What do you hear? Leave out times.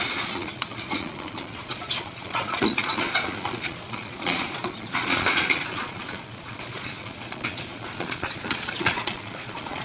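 A house breaking apart in a landslide: a stream of irregular cracks, crunches and clattering of breaking masonry, roof tiles and timber.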